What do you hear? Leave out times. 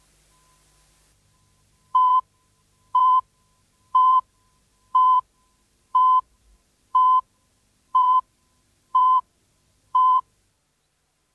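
Countdown leader beeps.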